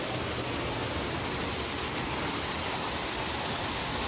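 Artificial rock waterfall pouring into a pool: a steady rushing of water that grows a little louder toward the end.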